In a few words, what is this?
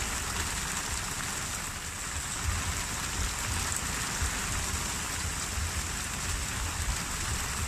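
rain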